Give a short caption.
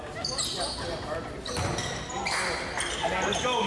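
Basketball game sounds in a large gymnasium: a ball bouncing on the hardwood court amid the voices of players and spectators, echoing in the hall.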